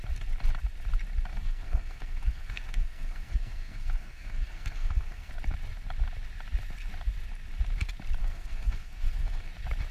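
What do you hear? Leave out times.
Mountain bike rolling fast down a dirt and grass trail: wind rumbling on the camera microphone over tyre noise, with frequent knocks and rattles from the bike over bumps.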